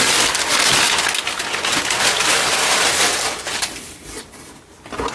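Crumpled brown kraft packing paper rustling and crinkling as it is pulled out of a cardboard box, dense and crackly for about three seconds, then fading away.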